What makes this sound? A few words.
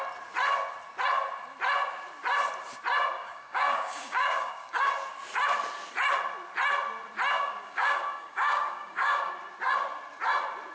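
dog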